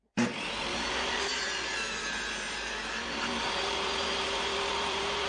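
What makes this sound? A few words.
table saw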